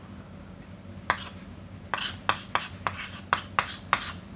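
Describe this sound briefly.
Chalk writing on a chalkboard, faint: quick taps and scratches of the chalk in short clusters as letters are formed.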